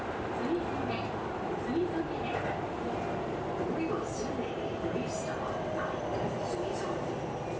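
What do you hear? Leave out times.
Keihan electric train heard from inside the front cab.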